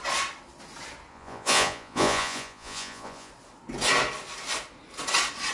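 Snow shovel scraping and pushing snow, about five separate strokes at uneven intervals.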